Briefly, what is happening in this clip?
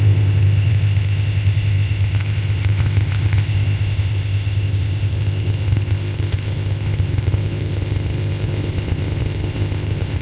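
Cruiser motorcycle riding at a steady pace: a loud, steady low rumble from its engine mixed with wind buffeting the handlebar-mounted camera's microphone.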